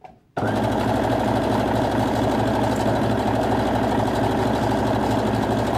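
Electric sewing machine stitching steadily at a constant speed. It starts abruptly about half a second in, just after a small click.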